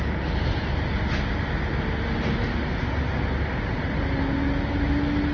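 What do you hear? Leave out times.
Steady low rumble of idling semi-truck engines with traffic noise.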